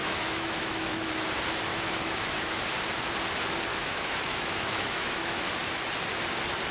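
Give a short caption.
Quadcopter drone's motors and propellers humming with a wavering pitch, heard from the onboard camera, under heavy wind buffeting on the microphone.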